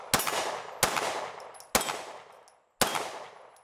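Glock 19 9mm pistol, mounted in a Recover Tactical P-IX chassis, firing four single shots a little under a second apart. Each crack trails off in a long echo.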